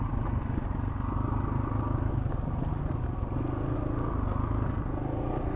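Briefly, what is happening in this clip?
Dirt bike engine running under way on a rough trail, heard from the bike itself, its revs stepping up and down as the rider works the throttle and gears.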